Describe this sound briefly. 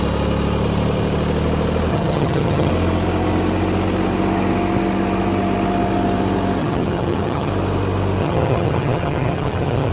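Massey Ferguson 7250's 50 hp three-cylinder diesel engine running steadily under load as the tractor pulls a 14-disc harrow through dry soil.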